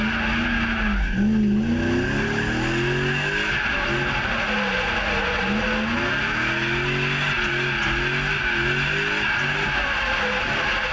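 BMW E36's swapped-in M60B40 4.0-litre V8 revving up and down again and again while the rear tyres squeal without let-up through a drift, heard from inside the cabin.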